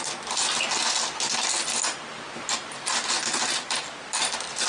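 Small metal charms rattling and clinking in a round tin as fingers rummage through them, in several spells of quick clicks with short pauses between.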